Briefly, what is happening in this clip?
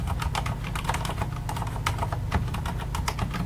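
Fast, continuous touch typing on a Filco Majestouch 2 mechanical keyboard with Cherry MX Silent Red switches, a dense, irregular patter of dampened keystrokes at about 70 words per minute.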